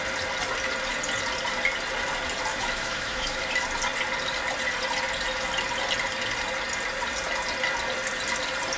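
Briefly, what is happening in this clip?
Water running from the new fill valve into a Toto one-piece toilet tank, rinsing out the tank before the flapper is set: a steady rush of flowing water with a faint steady tone in it.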